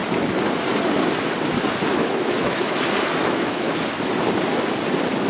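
Choppy sea water sloshing as a steady rushing noise, with no single wave crashing out, and wind blowing on the microphone.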